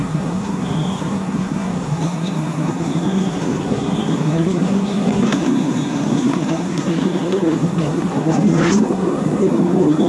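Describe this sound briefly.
A kayak on a wheeled cart being rolled across grass and lifted onto a hitch-mounted truck bed extender.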